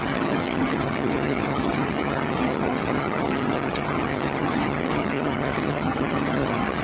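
Heavy hail pelting down in a dense, steady clatter of many small impacts.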